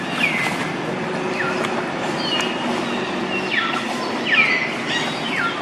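Outdoor ambience with birds calling: a string of short chirps that slide down in pitch, over a steady background hiss.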